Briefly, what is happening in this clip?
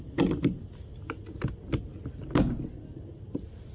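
Plastic clicks and knocks of a three-pin UK plug being handled against a power strip and pushed into its socket, about eight in all.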